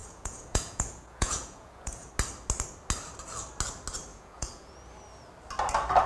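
A metal fork clinking and scraping against a ceramic bowl in a string of sharp, irregular clicks as beaten eggs are scraped out of it, followed near the end by a short scraping of a spatula stirring the mashed potato and salt cod mixture.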